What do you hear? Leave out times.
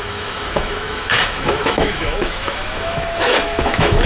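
Foil trading-card packs being torn open and crinkled, in scattered bursts of crinkling and tearing, with cards shuffled in hand.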